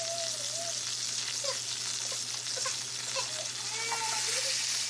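Beef rump roast searing in hot fat in a frying pan: steady sizzling with fine crackles of spattering fat.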